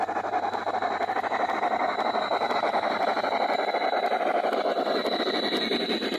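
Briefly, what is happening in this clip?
G scale model steam locomotive running along garden track toward the microphone, a rapid rhythmic chuff over the noise of its wheels on the rails, growing steadily louder as it nears.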